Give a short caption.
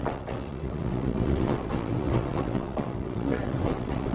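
Electric trains at a station.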